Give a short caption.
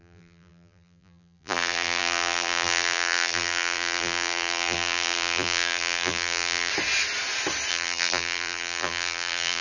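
Handheld electric power tool cutting along a wooden plank.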